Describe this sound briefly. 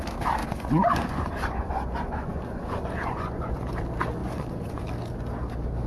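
Dogs play-wrestling.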